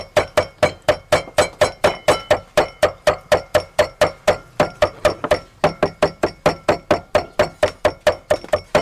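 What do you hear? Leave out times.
Steel cleaver chopping on a thick round wooden chopping block. A few scattered knocks come first.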